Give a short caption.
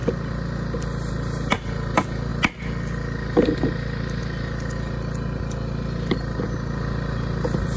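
Hatchet chopping into a timber block on a wooden stump: sharp, irregular strikes, some in quick runs of two or three with pauses between, over a steady low hum.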